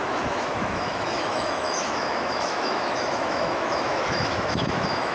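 Steady background noise with a small songbird singing a run of short high notes, repeated every half second or so through most of it. There are two brief thumps about four and a half seconds in.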